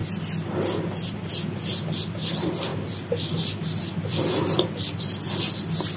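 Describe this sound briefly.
Dry paintbrush rubbing back and forth over paper in quick, repeated strokes, blending the edges of freshly painted gouache so the colour fades softly.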